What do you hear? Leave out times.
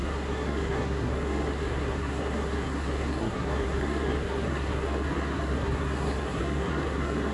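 Terex TA9 dumper's diesel engine running.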